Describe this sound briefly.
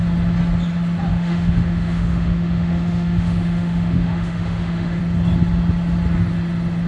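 Idling truck engine: a steady hum that holds one pitch, over a low rumble.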